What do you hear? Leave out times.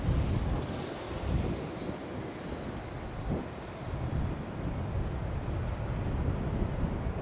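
Wind buffeting the microphone in irregular gusts, over a steady outdoor rumble of distant traffic.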